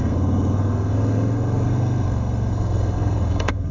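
2020 Harley-Davidson Low Rider S's Milwaukee-Eight V-twin running at low, steady revs through a freshly fitted Two Brothers Racing 2-into-1 exhaust while the bike rolls slowly along. A single sharp click about three and a half seconds in.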